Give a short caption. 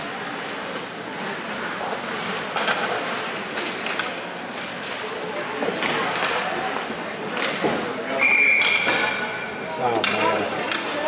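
Ice hockey game in an echoing rink: voices and shouts from players and spectators throughout, with repeated sharp clacks of sticks and puck against the ice and boards.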